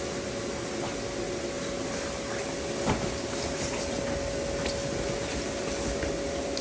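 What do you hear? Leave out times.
Electric blower fan of an inflatable bounce house running steadily, a constant whirring rush with a steady hum.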